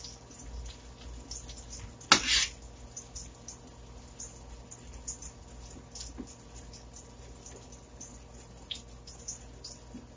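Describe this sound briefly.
Egg-battered eggplant frying in a cast iron skillet.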